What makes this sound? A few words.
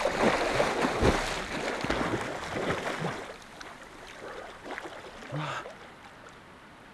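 water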